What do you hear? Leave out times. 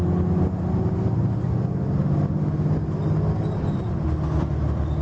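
Interior of a Nova LFS city bus under way: its Cummins ISL9 inline-six diesel and Allison B400R automatic transmission running steadily, the engine pitch rising and falling several times as the bus changes speed.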